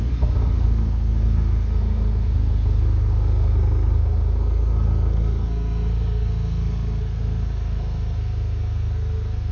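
2017 Audi S3's turbocharged 2.0-litre four-cylinder idling through an Armytrix valvetronic exhaust, just after start-up. The idle settles a little lower about halfway through, and near the end the engine is blipped in a quick rev.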